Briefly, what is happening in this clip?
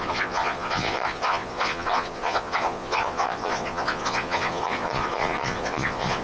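A corgi eating sanuki udon noodles from a ceramic bowl.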